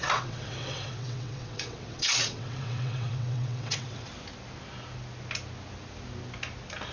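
Scattered light clicks and knocks of a screwdriver and a small circuit board being handled, with one louder clatter about one and a half seconds in, over a low steady hum.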